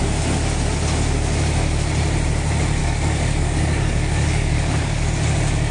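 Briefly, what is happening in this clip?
A small tractor's engine running steadily while powering a Malwa tokari thresher, its low hum under the thresher's continuous rushing noise.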